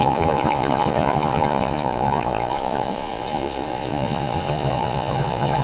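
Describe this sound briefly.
Steady muffled underwater rush and crackle heard through an underwater camera, with the bubbling of scuba divers' exhaled air.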